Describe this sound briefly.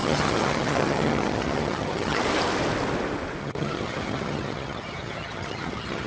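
Ocean surf: waves breaking and washing in.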